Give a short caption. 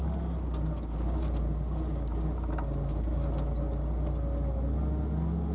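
Off-road vehicle's engine running steadily under load, heard from inside the cab as a low drone.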